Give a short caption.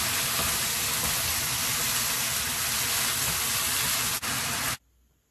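Pork neck and vegetables in gochujang sauce sizzling hard in a wok as they stir-fry: a steady, even hiss.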